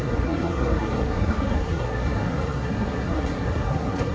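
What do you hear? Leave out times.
IAE V2500 turbofan of an Airbus A319, heard inside the cabin during the climb. It runs steadily as a chord of several droning tones held over a deep engine rumble: the "engine symphony" typical of this engine.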